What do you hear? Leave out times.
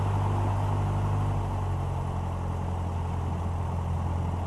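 Single-engine light aircraft's piston engine and propeller running steadily on the ground, heard inside the cabin.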